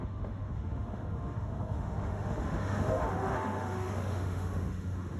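Scania lorry driving past with its diesel engine running, giving one air-horn blast of about a second, a chord of several pitched tones, about two and a half seconds in.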